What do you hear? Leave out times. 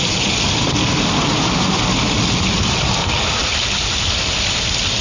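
Hands and a sponge scrubbing a wet, soapy acrylic painting to wash the silicone off, over a steady hiss of light rain.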